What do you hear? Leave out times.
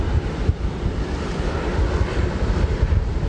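Steady jet airliner noise from a Boeing 747-400 parked on the apron: a continuous low rumble with a hiss above it.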